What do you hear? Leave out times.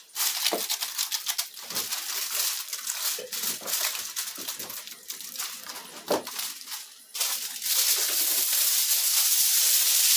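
Aluminium foil crinkling and rustling as it is laid over a metal roasting pan and pressed down around the rim.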